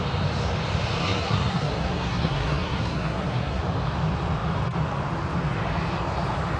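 Boeing 737-700's CFM56 jet engines running as the airliner rolls along the runway, a steady rushing jet noise with a deep rumble underneath.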